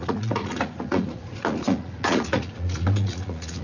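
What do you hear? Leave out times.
Metal clicks and clinks of a screwdriver working screws out of a flat-screen TV's sheet-metal chassis and the loosened metal bracket being handled.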